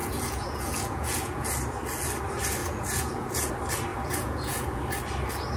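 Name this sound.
straight razor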